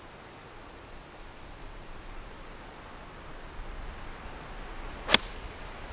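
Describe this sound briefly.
A 7-iron striking a golf ball off the tee.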